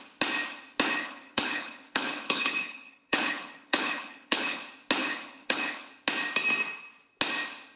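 Hand hammer striking a hot steel top-fuller blank on an anvil, forging the cheeks around the eye with a drift held in it so the eye isn't pinched. The blows come in a steady rhythm of nearly two a second, each followed by a short metallic ring.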